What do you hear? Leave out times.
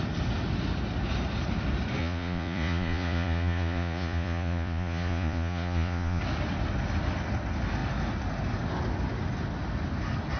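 Freight cars of a slow BNSF manifest train rolling past: a steady rumble and clatter of steel wheels on the rails.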